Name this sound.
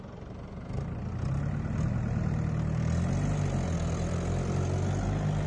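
tractor engine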